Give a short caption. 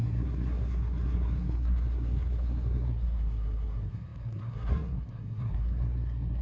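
Carbureted engine of an old Toyota pickup that has sat for years, running again.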